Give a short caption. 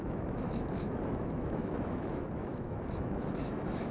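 Steady, loud rush of airflow buffeting the microphone of a camera mounted on a radio-controlled model glider in flight.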